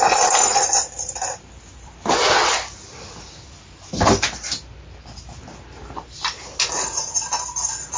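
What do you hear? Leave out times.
Plastic roly-poly cat toy being handled with rustling and rattling.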